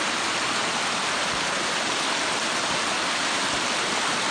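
Whitewater of a mountain stream rushing steadily over rock ledges at the top of a waterfall.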